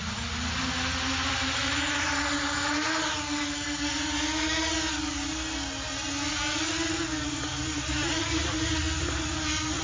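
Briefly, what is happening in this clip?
Brushless motors and propellers of a 250-size carbon-fibre racing quadcopter, fitted with 2204-size 2300 kV motors, spinning up from the ground into a hover. They make a steady buzzing whine that wavers slightly with each throttle correction. Later on, quick throttle punches make the pitch swoop sharply up and back down several times.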